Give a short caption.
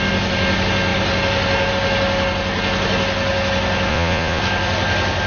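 Herzog Multi-Purpose Machine (self-propelled tie train) passing, its engine running with a steady low hum and a steady high whine.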